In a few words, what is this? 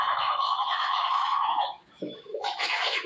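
toothbrush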